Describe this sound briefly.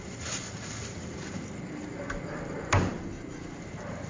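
Cleaver chopping roast duck on a thick wooden chopping block.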